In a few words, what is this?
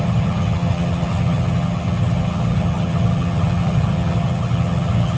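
combine harvester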